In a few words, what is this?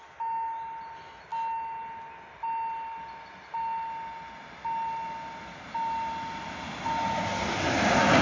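passing train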